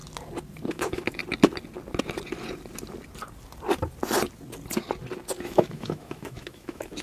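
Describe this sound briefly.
Close-miked mouth sounds of a person eating a soft layered cream cake: biting and chewing, with many quick wet clicks from the mouth.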